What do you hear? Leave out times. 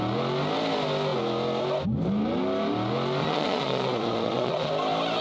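Ford F-150's 5.0 L Coyote V8 at full throttle, heard from inside the cab.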